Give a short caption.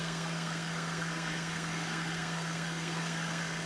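Hot air rework station blowing.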